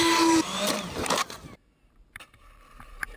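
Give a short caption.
Short cut-together clips of a 70 mm electric ducted-fan RC jet: the fan's whine sliding up and down in pitch, a brief break.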